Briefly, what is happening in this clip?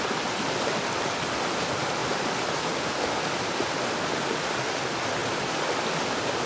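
A large waterfall: several wide torrents of water falling down a rock cliff, giving a steady, even rush of water noise with little deep rumble.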